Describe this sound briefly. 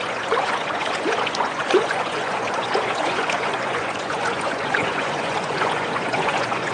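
Stream water rushing over rocks.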